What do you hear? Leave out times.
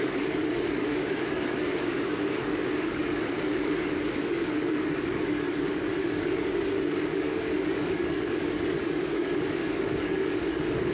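Christ car wash drying blowers running steadily: a loud, even rush of air over a strong low hum.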